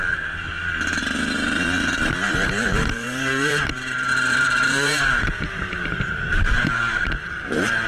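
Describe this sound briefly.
Motocross bike engine being ridden hard on a dirt track, its revs climbing and dropping again and again as the rider accelerates and backs off, with scattered knocks and clatter from the bike over the rough ground.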